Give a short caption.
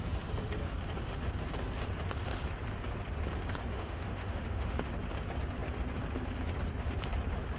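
Steady rain during a thunderstorm, with scattered fine drop ticks over an even hiss and a constant low rumble underneath.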